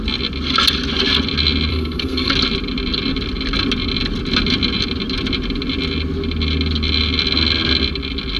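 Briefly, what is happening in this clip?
Side-by-side utility vehicle running steadily under way.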